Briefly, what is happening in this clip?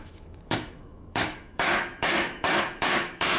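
Small sledgehammer striking a socket set on an LS rocker arm's inner bearing race, driving out the stock trunnion race. Three spaced taps.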